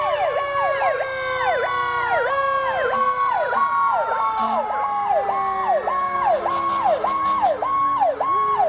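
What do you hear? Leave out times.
Several fire truck sirens sounding at once as a line of fire engines passes.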